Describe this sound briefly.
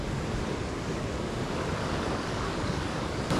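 Wind buffeting the microphone over the wash of surf.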